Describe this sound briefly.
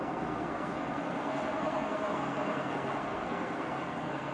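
Tree CNC knee mill running a program, its drive motors and belt drives humming steadily as the table feeds along the X axis.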